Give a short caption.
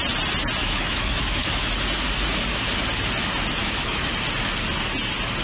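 Heavy rain and floodwater: a steady, loud rushing hiss with a low rumble underneath.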